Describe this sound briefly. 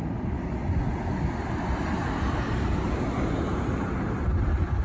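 A steady low rumble.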